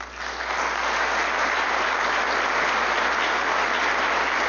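Audience applauding, building over the first second and then holding steady.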